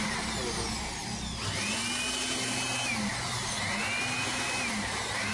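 Handheld electric air blower with a 480 W, 13,000 rpm motor running, a rush of air over the motor's whine, its pitch rising, holding, then falling back about four times as it speeds up and slows down. It runs again now that its worn carbon brushes have been replaced.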